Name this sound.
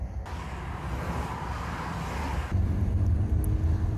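car interior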